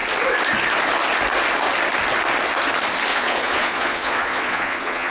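Audience applauding, many hand claps blending into a steady patter that slowly dies down near the end.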